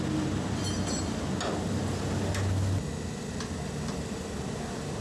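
Socket wrench ticking in scattered clicks as a bolt is tightened on a bonnet gas-strut bracket. A steady low hum runs behind it and stops suddenly about three seconds in.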